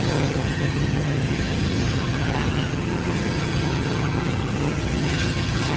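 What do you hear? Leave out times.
Freight train of covered hoppers and tank cars rolling past close by: a steady rumble of wheels on rail.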